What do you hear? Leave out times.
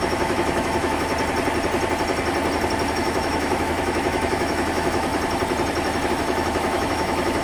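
A 1 HP Manjeet single-cylinder piston air compressor running steadily, pumping air into its tank.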